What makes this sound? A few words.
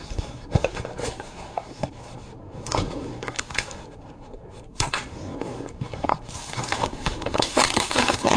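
plastic packaging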